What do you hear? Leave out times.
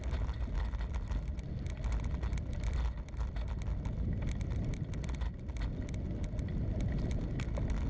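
Bicycle being ridden, heard from a camera carried on the ride: wind rushing over the microphone and a busy, irregular rattle and clatter of the bike, loud throughout.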